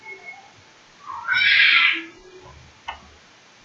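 A single animal cry about a second long, starting low and rising in pitch, in the background of a room. A short sharp click follows about three seconds in.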